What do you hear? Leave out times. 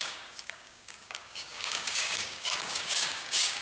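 Wooden dowel being worked into a sewn fabric sleeve in an ultralight's tail skin: cloth rustling and the dowel scraping as it slides.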